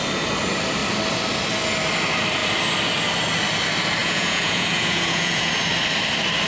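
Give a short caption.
Boeing 737-800's CFM56-7B jet engines running at low power as the airliner rolls slowly along the runway after landing: a steady jet whine and rush.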